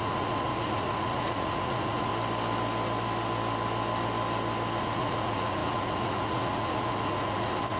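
Steady mechanical room noise: a continuous hum and hiss with a thin high whine, unchanging throughout.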